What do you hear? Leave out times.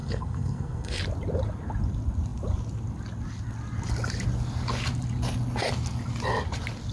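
English cream golden retriever splashing and gurgling in lake water as it dunks its head to dig at rocks, in short irregular bursts.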